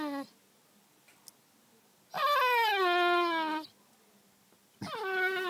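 Basset hound crying: long whining howls that slide down in pitch, each a second or more. One cry ends just after the start, a full cry comes in the middle, and another begins near the end.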